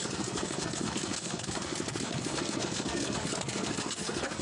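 An engine running steadily, with a fast, even chugging and a few sharp clicks.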